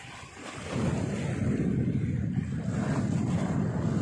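Wind buffeting the microphone, mixed with choppy sea waves washing against the breakwater rocks; the noise swells about half a second in and then holds steady.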